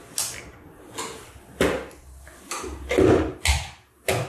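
About seven clicks and knocks from an Extech handheld multimeter being handled: its rotary switch is turned, and the meter and its test probes are moved off the bench. The loudest knock comes a little after three seconds in.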